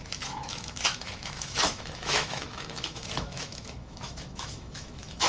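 Hockey trading cards and their foil pack wrappers being handled: quiet, scattered short rustles and crinkles as packs are torn open and cards are sorted.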